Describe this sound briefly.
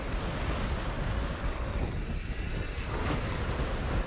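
Wind buffeting a helmet-mounted GoPro's microphone as a mountain bike rides fast down a dirt jump trail, with tyre noise and rattles and knocks from the bike.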